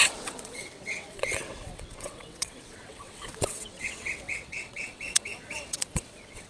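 A brief voice at the start, then a bird chirping a quick run of about eight short high notes around the middle, with a few sharp clicks scattered through.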